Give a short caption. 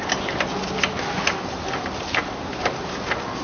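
Ratchet wrench with a 12 mm socket clicking and metal clinking as the bolts on the CVT oil filter housing are undone. The clicks come irregularly.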